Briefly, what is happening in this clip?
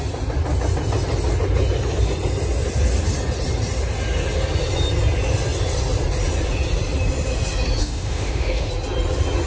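Intermodal freight train's double-stack container cars rolling past on the rails.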